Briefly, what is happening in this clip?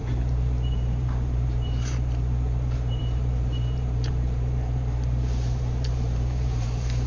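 Restaurant ventilation humming steadily and low.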